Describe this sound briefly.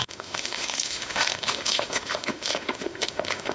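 Close-miked eating of a green jelly candy shaped like a Perrier bottle.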